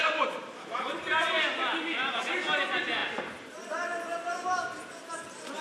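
Men's voices shouting from cageside, coaches calling instructions to the fighters, in long raised calls heard below the level of the commentary.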